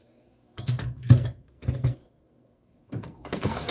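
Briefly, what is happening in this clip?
Irregular metal clicks and knocks of C-clamps being unscrewed and handled against a wooden 2x4, and the replica belt being shifted and slid out from under the board.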